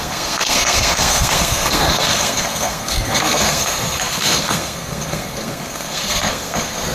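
Empty plastic PET bottles tied to an electric mobility scooter knocking and clattering against each other in irregular hollow knocks as the scooter turns, with two louder knocks about halfway through.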